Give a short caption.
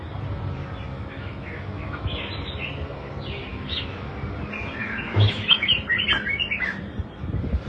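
Caged red-whiskered bulbul singing in bursts of quick, chirping whistled phrases.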